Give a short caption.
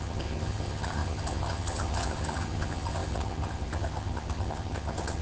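Typing on a computer keyboard: irregular runs of quick key clicks with short pauses between words, over a steady low hum.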